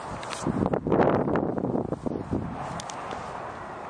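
Footsteps and rustling on a dry grass lawn, uneven and loudest about a second in, with no speech.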